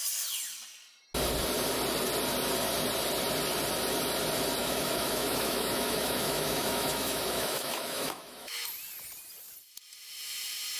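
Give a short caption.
A miter saw cutting.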